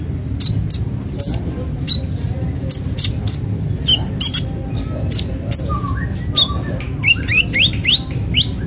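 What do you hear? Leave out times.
Male van Hasselt's sunbird (kolibri ninja) singing: rapid, high, thin chirps and sharp tick notes in irregular bursts throughout.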